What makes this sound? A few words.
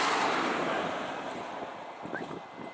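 jet aircraft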